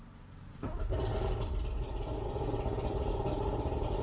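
Mercury 135 hp outboard engine starting about a second in, after its fuel system was primed by hand, then running steadily. It is running on a garden-hose flusher, out of the water.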